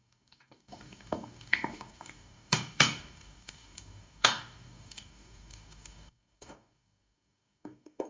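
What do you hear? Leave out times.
Plastic squeeze bottle of dessert topping sauce squeezed out over ice cream.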